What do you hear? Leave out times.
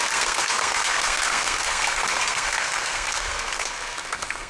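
A hall audience clapping.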